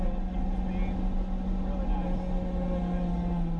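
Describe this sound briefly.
Acura RSX Type-S's K20 four-cylinder engine heard from inside the cabin at speed on track.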